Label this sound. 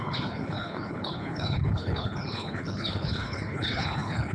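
bird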